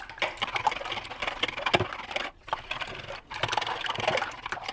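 Wire whisk beating raw eggs in a plastic bowl: a rapid run of clicks and taps as the wires strike the bowl, with a couple of brief pauses and one sharper knock about two seconds in.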